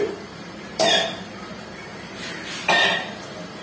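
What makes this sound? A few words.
cough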